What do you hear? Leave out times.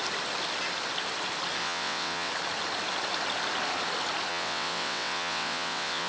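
Steady rush of running water, even and unbroken, with a few short knocks.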